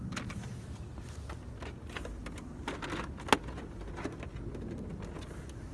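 Scattered light clicks and taps of a plastic 1:6 scale RC Mini Cooper body being handled, with one sharper click about three seconds in, over a low rumble.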